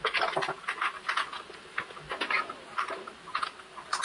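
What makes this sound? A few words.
handling noise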